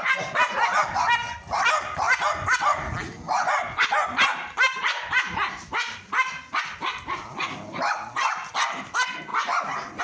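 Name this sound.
dog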